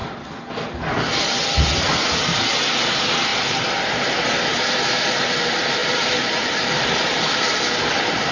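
Spaghetti meat sauce cooking in a steel stockpot: a steady sizzling hiss that comes in about a second in and holds, with one soft knock just after it starts.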